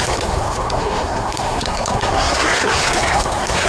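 A small hooked pike thrashing at the surface beside the bank, splashing and sloshing the water, with stronger splashes about two-thirds of the way in and again near the end.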